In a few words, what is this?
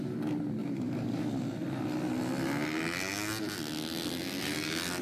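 motorcycle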